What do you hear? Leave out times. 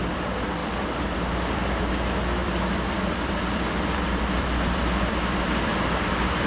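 Steady rain falling, a dense even hiss that grows slightly louder.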